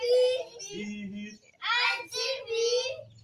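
Young children's voices singing and calling out in high voices, in several short bursts, with a quick rising whoop right at the start.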